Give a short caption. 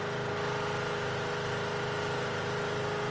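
Small portable generator engine running steadily at constant speed, a hum with several fixed pitches.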